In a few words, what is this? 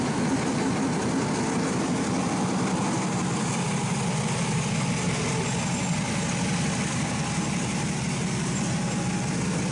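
diesel locomotive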